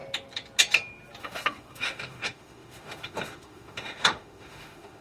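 Irregular metal clicks and clinks from a front brake caliper bracket and its bolts being handled and started by hand, a dozen or so short sharp ticks with the loudest at the start and about four seconds in.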